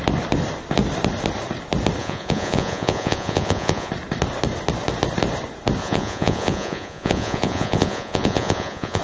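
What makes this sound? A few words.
fireworks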